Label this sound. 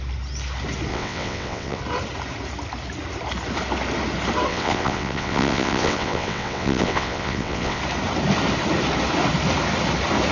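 elephants wading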